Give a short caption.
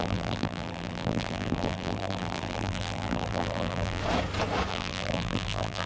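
Land Rover Defender's engine running under load as it crawls up a rocky slope, with stones crunching and knocking under the tyres.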